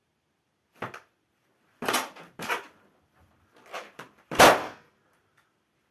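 A large latex balloon being stomped and squashed under bare feet, giving several shorter sharp noises, then bursting with one loud bang about four seconds in, the loudest sound of all.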